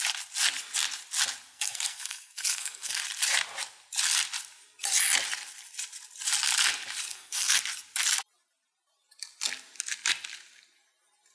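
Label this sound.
food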